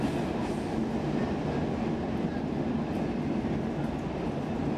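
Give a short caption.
Stockholm Metro C15 train running through a tunnel, heard from inside the carriage as a steady rumble of wheels and running gear.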